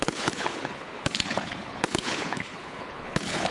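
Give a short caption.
Professional fireworks display: aerial shells bursting in rapid succession, a dense barrage of sharp bangs.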